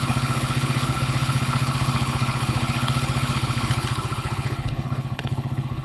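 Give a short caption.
Motorcycle engine running at a steady pitch.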